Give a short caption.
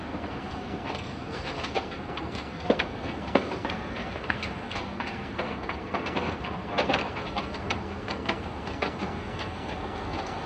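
Construction site ambience: steady machinery noise with frequent irregular sharp metal clanks and knocks.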